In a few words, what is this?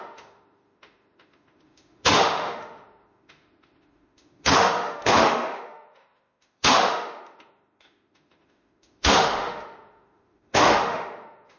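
pistol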